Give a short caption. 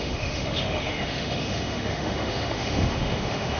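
Wetland ambience with wild birds calling.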